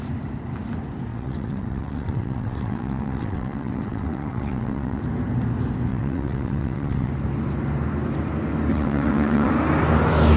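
Road traffic on a multi-lane city road: a steady hum of motor vehicles, with an approaching vehicle's engine growing louder over the last few seconds.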